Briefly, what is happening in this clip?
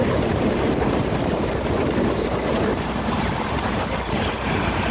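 Motorcycle running along a city road, its engine humming steadily under wind rushing over the microphone and tyre and traffic noise.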